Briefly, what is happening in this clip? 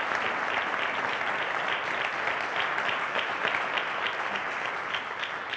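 Audience applauding.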